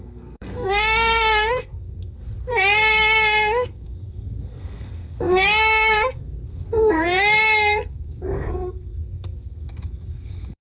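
A domestic cat meowing four times, each a long drawn-out meow lasting about a second, with short pauses between them.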